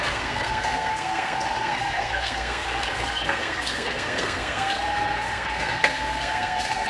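Steady rush of water, with a faint, slightly wavering whine over it and a few light ticks.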